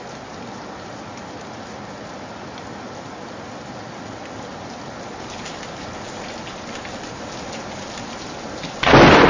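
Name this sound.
thunderstorm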